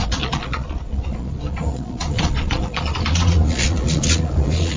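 Quick, irregular light clicks and taps from a bare LCD TV panel and its thin metal frame edge being handled and slid into place, with a few louder clicks near the end.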